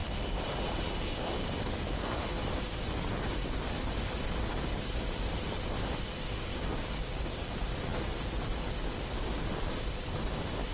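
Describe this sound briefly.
Twin 70 mm electric ducted fans of a radio-controlled F-22 jet whining steadily in flight, heard from a camera on board, over a heavy rush of wind on the microphone.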